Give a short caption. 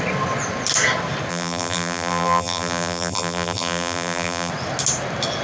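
Computer mouse button clicks, about eight sharp single clicks at irregular intervals over faint room hiss: a mouse picking points on screen.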